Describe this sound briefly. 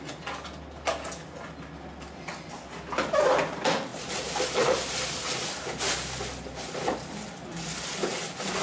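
Plastic wrapping crinkling and packaging rustling as boxed kitchenware is unwrapped and handled, with frequent sharp clicks and knocks of pieces being moved and set down.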